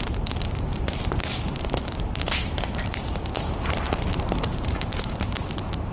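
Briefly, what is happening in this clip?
Campfire crackling, with irregular sharp pops from the burning wood.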